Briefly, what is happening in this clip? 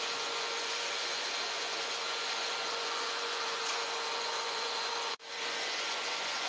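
Canister vacuum cleaner running steadily: a constant rushing hiss over a steady hum.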